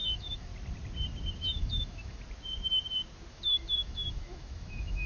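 Western ground parrot calling: thin, high whistled notes in short runs, each run stepping up in pitch, like a kettle coming to the boil. A low rumble runs underneath.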